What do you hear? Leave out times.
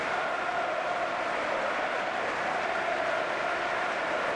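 Football stadium crowd applauding steadily.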